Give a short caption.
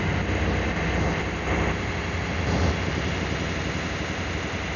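Wind rushing and buffeting the microphone.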